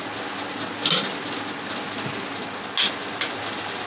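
Raw eggs being cracked with the blade of a kitchen knife: two sharp cracks about two seconds apart, the second the louder, with a lighter tick just after it.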